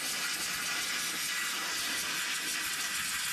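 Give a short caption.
Compressed-air blow gun blowing out a lawnmower carburettor's float bowl to clear out debris.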